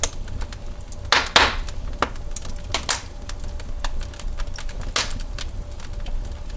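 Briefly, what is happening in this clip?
Douglas fir logs burning in a fireplace, crackling with irregular sharp pops and snaps over a low rumble of the flames.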